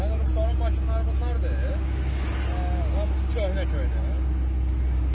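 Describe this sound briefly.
Car engine and road noise heard from inside the cabin while driving, a steady low drone whose pitch steps up and down several times as the car changes speed and gear.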